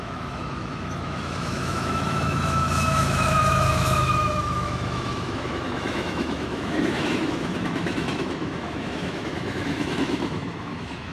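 Double-stack intermodal freight train passing, its loaded well cars rumbling and rattling steadily over the rails. About one and a half seconds in, a faint, slightly falling squeal sounds for a few seconds, and a couple of sharper clacks come from the wheels later.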